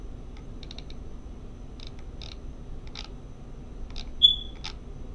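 Light clicks of a computer mouse, about eight spread irregularly, over a low steady hum. A brief high beep comes about four and a half seconds in.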